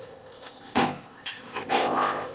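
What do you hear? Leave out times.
A metal ladle stirring and scraping mutton and onions in an aluminium pressure cooker.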